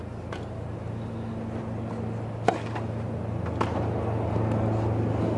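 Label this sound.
tennis rally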